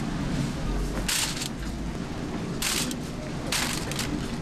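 Aluminium foil tray lining crinkling in three short rustles, about a second apart, as fried chicken pieces are packed into it, over a steady low hum.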